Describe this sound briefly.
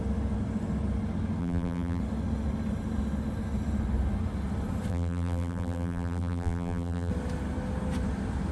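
Volvo EC700 hydraulic excavator's diesel engine running steadily while working.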